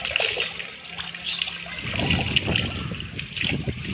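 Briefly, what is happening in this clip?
Tap water running onto a leg of mutton and splashing into a steel bowl below as the meat is rinsed and turned by hand, with irregular splashes and handling knocks.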